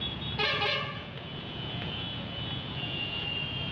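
Vehicle horns honking over the low rumble of running engines in traffic: a loud short blast about half a second in, then a thin high horn held for most of the rest.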